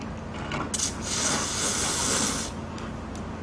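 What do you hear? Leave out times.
Seafood ramen noodles slurped in repeated long hissing pulls.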